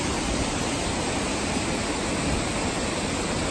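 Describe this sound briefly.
Whitewater creek rushing and cascading over rocks.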